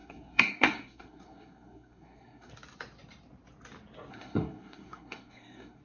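Scattered clicks and knocks as plastic condiment bottles are handled at the table: a sharp pair about half a second in, a knock near the end of the middle, and a loud sharp sound near the end as a ketchup squeeze bottle is squeezed upside down.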